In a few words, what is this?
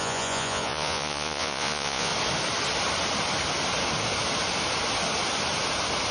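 engine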